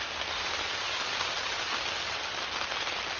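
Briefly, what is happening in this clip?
Steady rain falling on a tarp overhead, an even patter with the odd sharper drop.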